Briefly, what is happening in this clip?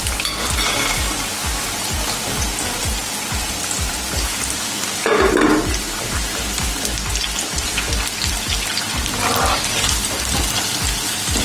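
Chicken pieces deep-frying in hot oil, the sizzle slowly dying down after the burner is turned off, while a wire skimmer and spatula scrape and clink in the pan as the pieces are scooped out.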